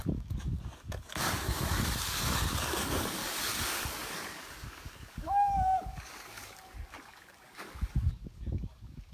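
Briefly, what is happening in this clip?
Two cliff jumpers hitting the water far below.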